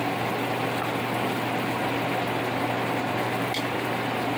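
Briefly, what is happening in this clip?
Chicken pieces cooking in sauce in a frying pan, a steady bubbling sizzle, with a few light clicks and taps scattered through.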